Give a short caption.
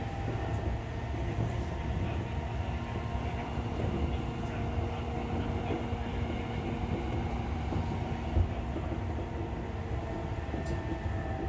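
On-board running sound of a JR E233-6000 series motor car (MoHa E233-6001): a steady rumble of wheels on rail with a thin whine from the traction motors.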